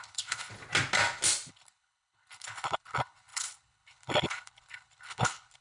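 Hard plastic parts of an ice cream maker knocking and clicking as they are handled and fitted together: a cluster of loud clatters about a second in, then scattered lighter clicks.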